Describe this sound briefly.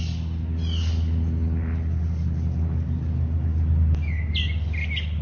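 Wild birds calling.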